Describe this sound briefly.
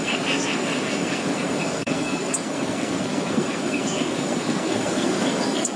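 Steady rush of flowing river water, with short high chirps from birds scattered through it.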